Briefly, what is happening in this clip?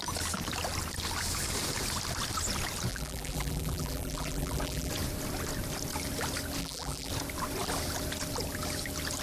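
Kayak moving across a lake: water lapping and trickling along the hull over a steady low rumble, with scattered small knocks and clicks.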